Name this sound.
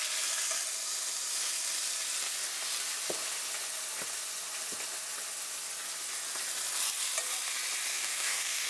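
frying food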